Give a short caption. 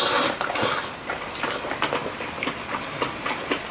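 Foil snack bag crinkling in irregular bursts as it is handled and Ottotto crackers are shaken out of it into a cup of udon.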